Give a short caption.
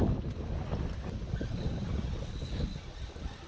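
Wind buffeting the microphone in a steady low rumble on a choppy open boat, with scattered sharp clicks and knocks.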